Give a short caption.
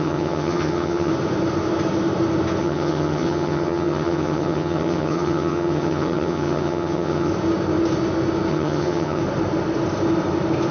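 Steady fan hum with one constant low tone, over a light sizzle of shrimp and fish frying in a pan on an induction hob.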